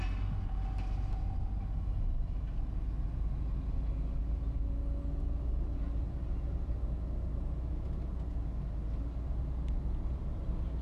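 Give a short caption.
Road and engine noise of a car driving along, heard from inside the cabin: a steady low rumble.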